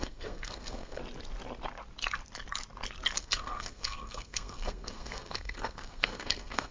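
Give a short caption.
Close-miked eating of sea snail meat in chili sauce.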